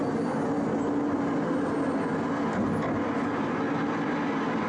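Steady rushing noise of water moving a boat chute boat along its channel, with a steady low hum running under it.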